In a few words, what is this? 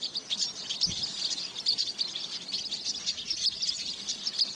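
blackbird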